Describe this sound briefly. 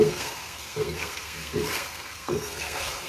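A spatula stirring igado (pork liver, potato and green bell pepper) in a frying pan.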